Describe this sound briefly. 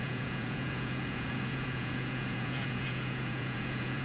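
Inside the cockpit of a Beechcraft King Air 250: the steady drone of its twin turboprop engines and propellers in flight, a constant low hum with airflow hiss over it. The power does not change audibly while it descends on approach.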